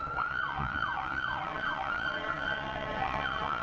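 Fire truck siren: a short rising wail that switches a fraction of a second in to a fast yelp, sweeping up and down about three times a second.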